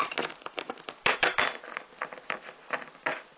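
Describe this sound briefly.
Small plastic Littlest Pet Shop figures knocking and tapping on a tabletop as they are handled and moved, in irregular scattered clicks.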